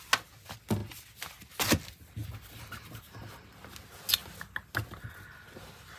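Quilting fabric being unfolded, lifted and smoothed out by hand on a wooden table: a series of soft rustles and brushes, the loudest about one and a half seconds in and a few more around four and a half seconds in.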